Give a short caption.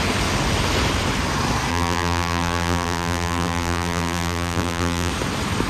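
Steady rain falling on a wet street, an even hiss with no breaks.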